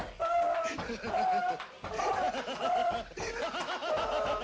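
Loud laughter from men, in short repeated bursts, mixed with shouting.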